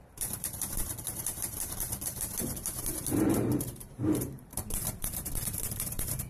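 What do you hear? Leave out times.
1956 Olivetti Lettera 22 manual portable typewriter being typed on: rapid, uneven runs of sharp key strikes, broken by a few short pauses.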